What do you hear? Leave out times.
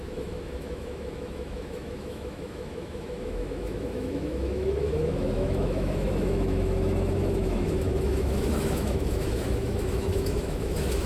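Inside the cabin of a New Flyer XD40 bus with a Cummins L9 diesel and Allison B3400xFE transmission.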